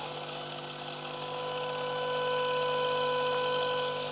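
A 16mm Photophone film projector running with a steady mechanical whirr. About a second in, a steady pitched tone comes in over it and holds until near the end.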